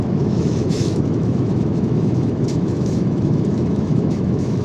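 Steady low cabin noise of a jet airliner in cruise flight: engines and rushing air, even and unbroken.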